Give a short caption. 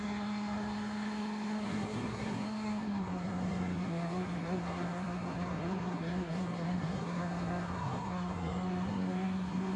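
Rally car engine running hard at high revs, heard from inside the cabin.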